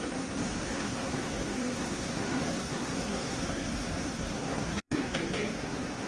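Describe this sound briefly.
Hot oil sizzling steadily in an iron karahi, over a steady low hum.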